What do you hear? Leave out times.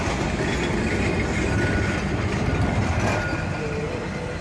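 Blackpool heritage open-topped Boat tram No. 600 passing close by on the promenade track.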